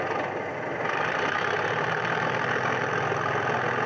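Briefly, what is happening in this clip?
DCC sound decoder in a model Class 37 diesel locomotive, playing through an EM2 speaker.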